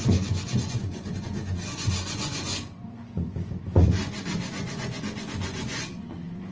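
Hand rubbing or sanding on the wooden clock case, in stretches of rasping strokes with short pauses, and a single sharp knock on the wood about three and a half seconds in.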